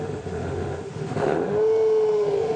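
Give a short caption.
Hyundai Tiburon's 2.7-litre V6, fitted with aftermarket camshafts, idling at the tailpipe.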